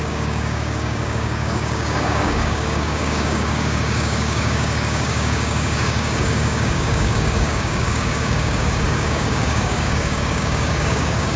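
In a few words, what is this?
baler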